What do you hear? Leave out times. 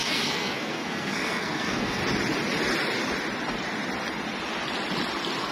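Strong sea surf breaking on and washing over rocks: a continuous rush of water with several louder surges as bigger waves break.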